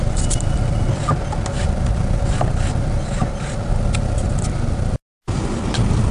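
Small scratching and ticking of a plastic squeegee rubbing over metallic foil covering, faint over a steady low rumble. The sound cuts out briefly about five seconds in.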